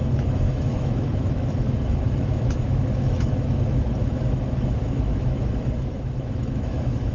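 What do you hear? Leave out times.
Steady low rumble of a car driving at road speed, heard from inside the cabin: engine and tyre noise on the road.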